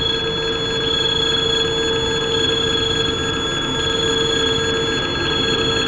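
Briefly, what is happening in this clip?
Level-crossing warning bell ringing continuously with an even pulse, sounding while the crossing signal is active for an approaching train.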